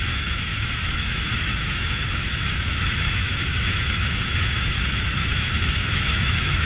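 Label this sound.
car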